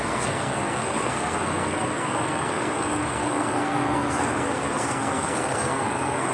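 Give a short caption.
Crickets trilling in one steady high tone, over a constant outdoor hiss.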